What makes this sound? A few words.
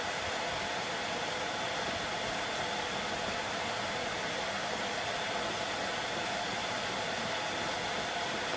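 vacuum cleaner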